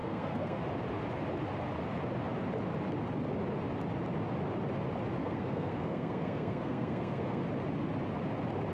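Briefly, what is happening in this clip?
Underwater hydrophone recording of a melting glacier: a steady, dense crackle and hiss that does not let up.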